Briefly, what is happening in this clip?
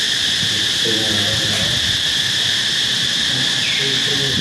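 Steady, continuous high-pitched insect chorus, a constant buzzing drone of crickets or cicadas.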